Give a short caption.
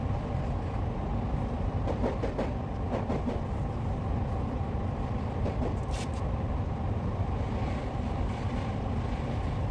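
Steady drone of a paint booth's ventilation fans running, with a few brief sharp ticks over it.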